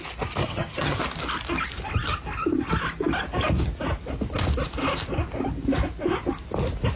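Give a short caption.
Two guinea pigs in a dominance fight: rapid clicking of teeth chattering and scurrying feet, broken by short low rumbling notes.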